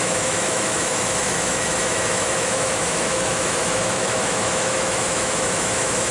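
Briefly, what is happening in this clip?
Tanaka 6 kW laser cutting machine cutting 1-inch mild steel: a steady hiss of assist gas at the cutting head over a constant machine hum.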